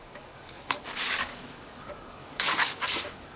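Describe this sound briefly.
Photographic prints and sheets of paper rustling and sliding as they are handled, in a few short bursts.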